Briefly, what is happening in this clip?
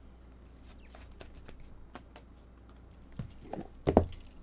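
Trading cards and their packaging being handled: scattered soft slides and taps of cards and short rustling, tearing and crinkling sounds of wrappers, separated by quiet gaps.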